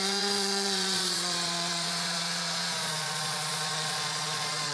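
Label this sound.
chainsaw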